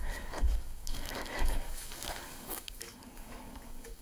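Handling noise from a phone being set back in its holder: scattered light clicks, rubs and a few soft knocks picked up by the phone's own microphone, fewer toward the end.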